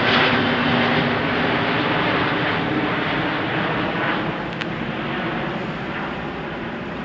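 Jet airliner climbing away after takeoff, its engine noise steady and slowly fading as it moves off.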